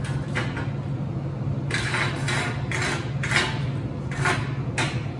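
Steel hand tools, welding pliers among them, clinking and scraping against metal on a steel welding table: a few light clicks, then about six short, sharp scrapes from about two seconds in, over a steady low hum.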